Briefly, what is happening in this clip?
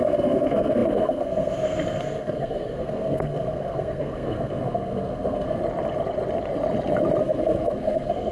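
Scuba diver breathing through a regulator underwater.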